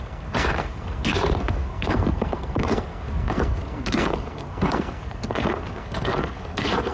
Sound effects > Human sounds and actions
Snow Walk
Boots walking through both icey and soft snow.
snow, walk, walking